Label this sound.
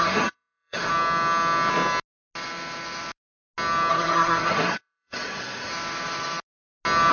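hair clippers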